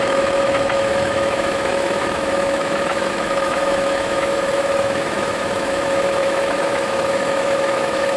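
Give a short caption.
Air compressor running steadily with a constant hum, alongside the hiss of an air spray gun spraying wood finish onto bare timber.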